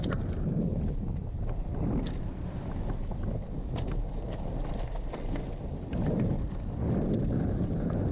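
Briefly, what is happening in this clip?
Downhill mountain bike ridden fast down a trail, with wind buffeting the action-camera microphone and tyres rolling over dirt. Frequent short clicks and rattles come from the bike over the bumps.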